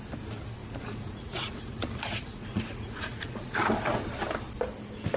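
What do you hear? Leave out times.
Butter knife scraping and tapping as butter is spread over a toasted oat bar on a paper plate.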